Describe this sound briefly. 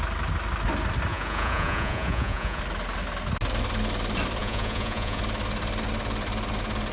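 Diesel engine of an Isuzu truck running steadily to drive its UNIC truck-mounted crane, while the crane hoists a heavy root-balled tree.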